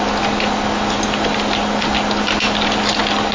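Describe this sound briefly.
Scattered keystrokes and clicks on a computer keyboard and mouse.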